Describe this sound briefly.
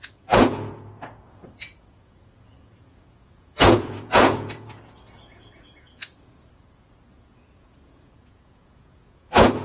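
Sarsılmaz CM9 9mm pistol fired in slow, aimed single shots, about eleven in all, each a sharp crack with a short ringing tail.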